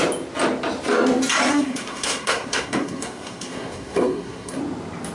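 Irregular knocks, clatters and scrapes as a sheet-metal patch panel is handled and a level is set against the steel truck bedside to serve as a straight edge. The loudest knocks come a little over half a second in.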